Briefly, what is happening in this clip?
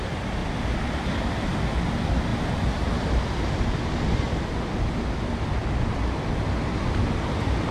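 Ocean surf washing in, with wind rumbling on the microphone.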